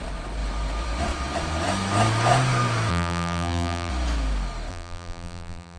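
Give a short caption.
BMW exhaust with a vacuum-operated valve, revved in a series of blips that rise and fall in pitch.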